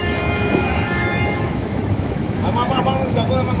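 A vehicle horn sounding one steady note for about two seconds, over constant traffic noise.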